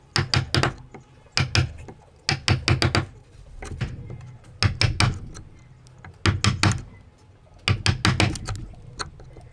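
Hammer tapping a chisel into a block of pale wood to chop out a joint notch. The sound comes in short runs of three to six sharp knocks, with a brief pause between runs.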